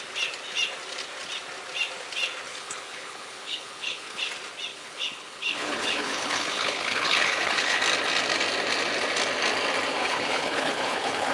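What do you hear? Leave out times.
A model freight train rolling over the track.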